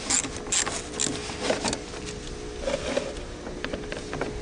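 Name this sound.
ratchet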